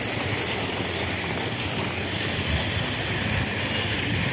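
Steady outdoor background noise on the phone microphone: an even hiss over a low rumble, with no distinct events.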